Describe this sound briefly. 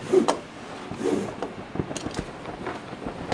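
Climbing gear being handled: irregular clicks and rustles of carabiners, rope and clothing.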